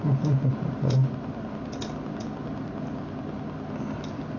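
Computer keyboard being tapped: a few soft low thumps in the first second or so, then scattered light key clicks, over a steady low hum.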